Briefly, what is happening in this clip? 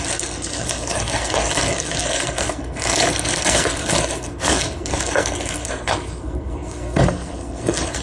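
Plastic bags and a plastic food container crinkling, rustling and knocking as they are packed into an insulated lunch bag, in irregular bursts with scattered sharp clicks.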